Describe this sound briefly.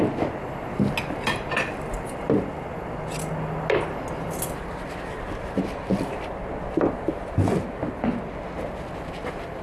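Scattered clinks and light knocks of china plates, glasses and cutlery being set down on a cloth-covered table.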